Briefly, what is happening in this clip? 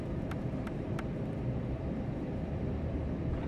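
Airbus A320's CFM56-5B jet engines heard from inside the cabin.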